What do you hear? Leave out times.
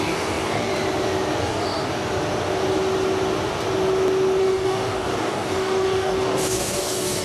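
JR East EF81 electric locomotive pulling a rake of passenger coaches slowly past a station platform as it departs, with a steady hum and rolling rumble.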